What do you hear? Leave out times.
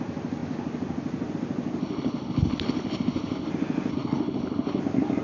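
Cat purring, a faint steady low rumble with a fast even pulse.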